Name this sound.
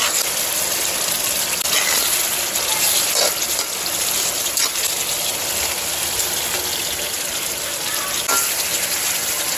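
frying food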